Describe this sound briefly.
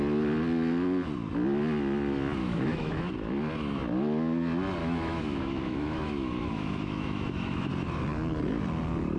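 A 2020 Yamaha YZ250FX dirt bike's 250 cc four-stroke single-cylinder engine under riding load, revving up and falling back over and over as the rider works the throttle.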